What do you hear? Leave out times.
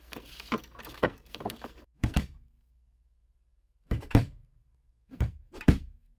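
Foley effects synced to on-screen action.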